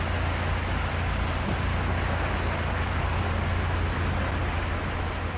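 Steady road traffic noise: cars driving along a slushy, snow-covered city street, their tyres hissing on the wet road over a low rumble.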